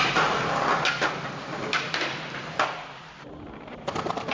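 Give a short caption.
Skateboard on concrete: wheels rolling, sharp clacks of the board popping and landing, and a scraping slide along a ledge.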